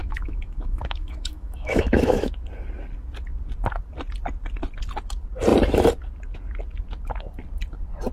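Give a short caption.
Close-miked eating.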